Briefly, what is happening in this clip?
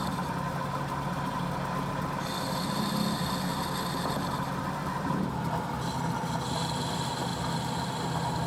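Metal lathe running steadily with a spinning steel workpiece, while a drill and tool bit cut it.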